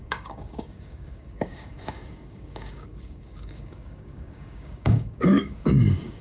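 Scattered light clicks and taps of small objects being handled, then three loud, short noises in quick succession about four and a half seconds in.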